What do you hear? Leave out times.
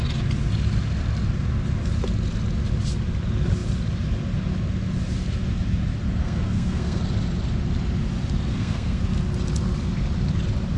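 Calico cat purring steadily and deeply while being stroked close to the microphone, with a few light rustles and pats of the hand on its fur.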